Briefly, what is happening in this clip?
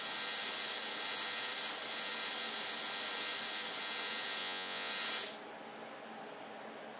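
AC TIG welding arc from a Rossi TC205 inverter welder held on aluminium at 66 amps.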